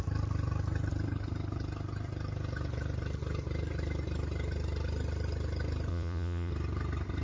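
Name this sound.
outboard motor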